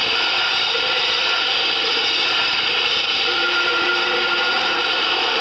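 Industrial noise soundtrack: a dense, steady wall of noise with faint held tones that come and go.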